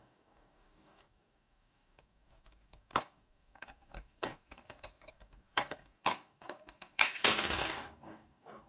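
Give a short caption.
Scattered small clicks from hand work on thin sheet metal.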